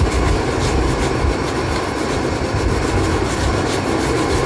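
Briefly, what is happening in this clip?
Yellow oil pastel rubbed back and forth across sketchbook paper in light strokes, a dry scratchy scraping over a low rumble.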